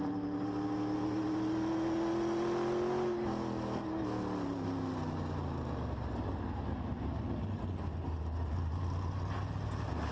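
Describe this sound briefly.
Race car engine heard from inside the cockpit at racing speed, its pitch climbing and dipping several times as the throttle is worked.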